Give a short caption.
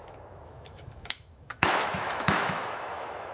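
Rimfire rifle firing.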